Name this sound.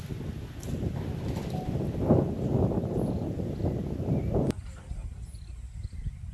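wind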